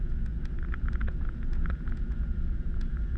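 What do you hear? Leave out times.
Airliner rolling on the runway after landing, heard from inside the cabin: a steady low rumble with light clicks and rattles scattered through it.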